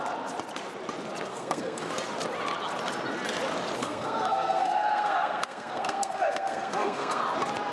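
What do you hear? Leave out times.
Badminton doubles rally: rackets striking the shuttlecock again and again in quick exchanges.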